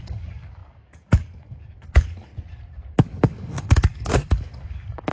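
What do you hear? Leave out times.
Racks of display-firework mortar tubes firing aerial shells: many sharp booms, some in quick runs of two or three, over a low rumble.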